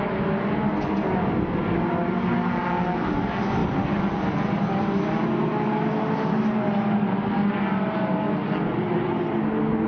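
Several four-cylinder mini stock race cars running at speed around a road course. Their engine notes overlap and rise and fall in pitch as the cars accelerate and brake.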